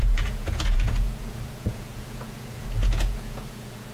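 Computer keyboard being typed on in short bursts: a quick run of keystrokes at the start, another about a second in, a single key press near two seconds, and a last burst about three seconds in.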